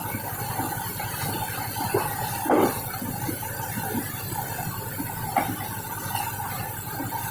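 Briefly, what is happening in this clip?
River water rushing steadily over rocks.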